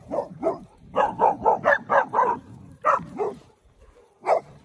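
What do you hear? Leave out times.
Sixteen-week-old Cane Corso puppies barking, worked up at pigs across a fence. The barks come in quick runs with short pauses between.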